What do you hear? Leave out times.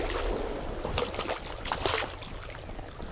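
Wind rumbling on the microphone, with short splashes from a hooked rainbow trout thrashing at the water's surface.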